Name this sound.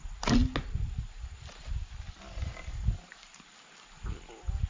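bow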